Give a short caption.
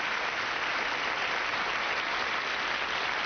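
Studio audience applauding, steady and sustained.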